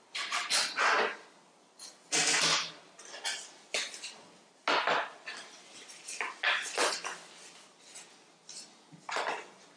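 Folded paper origami pieces handled and set down on a tabletop: paper rustling and light knocks in about six irregular bursts, the loudest about two and a half seconds in.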